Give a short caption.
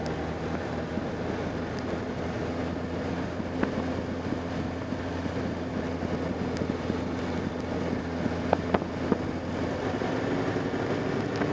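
Motorcycle engine running steadily while riding, with wind rushing past.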